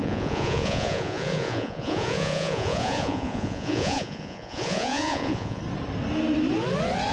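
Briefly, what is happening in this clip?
Brushless motors of a 6-inch FPV freestyle quadcopter (Konasty 1739KV motors on 6-inch props) whining as heard from the drone's onboard camera. The pitch sweeps up and drops back many times in quick succession as the throttle is punched and cut, over steady wind rush.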